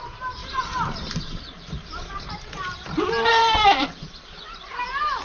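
A goat bleating twice: one call right at the start and another about three seconds in, each lasting under a second.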